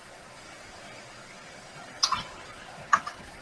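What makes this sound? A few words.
computer mouse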